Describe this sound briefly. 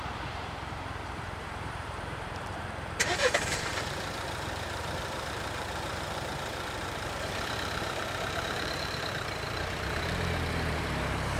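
A regional passenger train passing over a level crossing.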